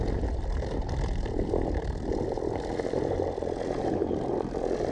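Electric trolling motor running steadily, its propeller churning the water.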